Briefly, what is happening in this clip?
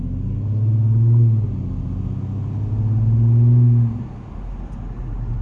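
Audi A7's V6 engine, with its muffler and resonator deleted, heard from inside the cabin while the car drives in traffic. It pulls up through the gears in two runs of acceleration.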